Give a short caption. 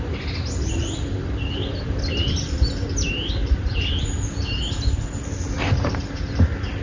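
Several birds singing and chirping, with short calls repeated all through, over a low steady rumble.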